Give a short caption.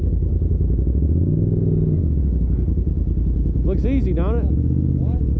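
Polaris RZR side-by-side's engine running steadily at low revs, heard from inside the open cab as it crawls over rocks.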